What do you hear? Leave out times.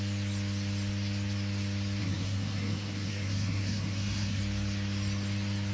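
Overhead high-voltage power lines humming.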